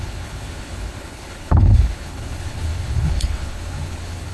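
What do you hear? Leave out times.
About four dull, hollow knocks on a small fishing boat as gear is handled.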